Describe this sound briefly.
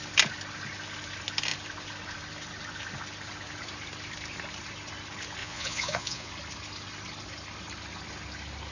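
Water trickling steadily in a plastic tub.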